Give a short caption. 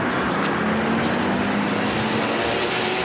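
Street traffic: a steady wash of passing cars.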